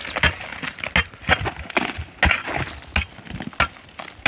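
A hoe blade striking and chipping into the hardened earth crust of a mound charcoal kiln, about seven sharp blows at a steady pace, breaking holes through the dome to open the kiln.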